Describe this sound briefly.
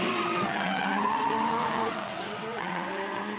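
Drift car sliding through the course: its engine revs hard, the pitch swinging up and down with throttle and gear changes, over the steady hiss of tyres squealing and skidding.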